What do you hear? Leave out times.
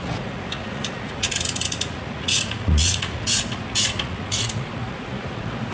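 Hand ratchet clicking in short runs and metal tools clinking as a drive belt is tightened on a V8 engine, over a steady low hum.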